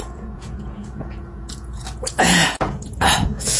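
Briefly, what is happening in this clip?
Someone eating bean sprout soup with a metal spoon: chewing the crisp sprouts, and the spoon clinking and scraping against a ceramic bowl, in scattered short clicks.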